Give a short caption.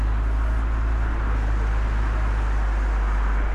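A car driving on a wet road: a steady deep rumble of engine and road noise under a continuous tyre hiss on the wet surface.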